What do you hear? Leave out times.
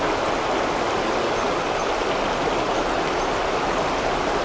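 A rushing stream: steady, even water noise that does not change.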